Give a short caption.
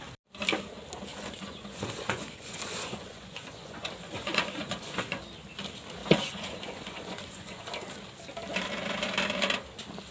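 Two cows munching sliced banana stem from a metal basin: irregular soft crunches and rustling.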